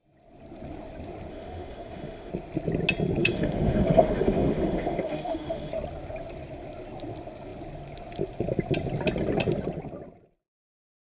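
Water bubbling and gurgling, starting about half a second in, loudest around three and a half seconds in, with a few sharp clicks, then fading out near the end.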